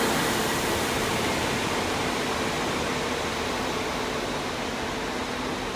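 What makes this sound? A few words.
train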